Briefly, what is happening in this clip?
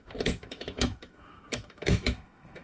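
Irregular clicks and knocks of a die-cast metal toy tractor-trailer being handled, its cab and trailer knocking together as they are lined up to couple.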